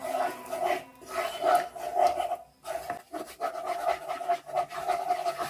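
Wooden spatula stirring thick white sauce in a non-stick wok, with a rhythmic stroke sound about twice a second that stops abruptly near the end.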